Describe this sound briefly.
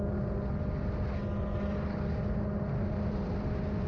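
Yamaha XJ6's 600 cc inline-four engine running at steady high revs while riding at speed, with wind rushing past.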